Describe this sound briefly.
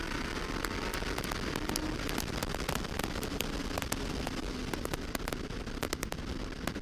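Motorcycle engine heard from the rider's seat, its pitch repeatedly climbing under acceleration and dropping at gear changes, over steady wind and road noise.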